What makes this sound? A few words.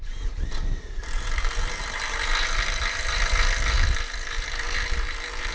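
cordless drill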